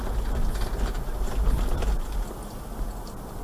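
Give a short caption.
Toyota Land Cruiser 120 on the move at about 40 km/h: a steady low rumble of road and running noise.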